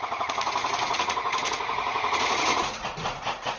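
Airsoft electric rifles firing on full auto: a fast, even rattle. About two and a half seconds in it gives way to a slower run of separate shots, which fades out just before the end.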